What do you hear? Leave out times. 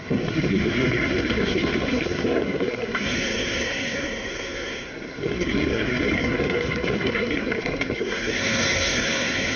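Scuba diver breathing through a regulator underwater.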